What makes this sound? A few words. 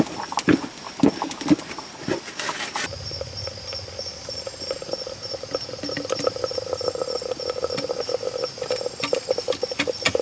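campfire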